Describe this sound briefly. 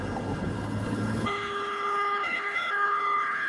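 Iveco Stralis AF190S40 fire engine approaching and passing.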